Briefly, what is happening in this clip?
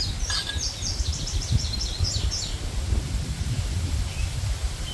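A songbird singing two phrases of rapid, high chirping notes.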